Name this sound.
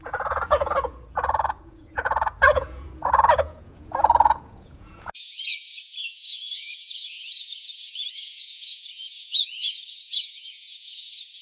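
turkey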